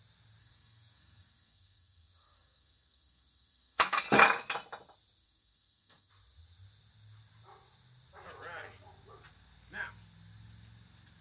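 Two stacked concrete slabs, laid without spacers, breaking under an iron palm strike: one loud crack about three and a half seconds in, then about a second of crumbling and falling concrete. A few small clatters of broken pieces follow, over steady cricket chirring.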